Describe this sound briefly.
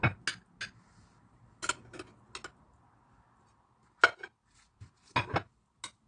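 Metal cake server clinking and tapping against a glass baking dish and a china plate while a slice is lifted out and served: a dozen or so sharp, scattered clinks.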